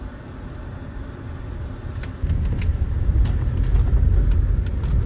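A vehicle driving up a rough mud road. Its low rumble grows much louder about two and a half seconds in, with scattered knocks and rattles from the bumpy surface.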